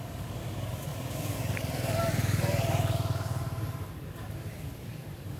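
A motor vehicle engine passing by, growing louder to a peak about two and a half seconds in and then fading away.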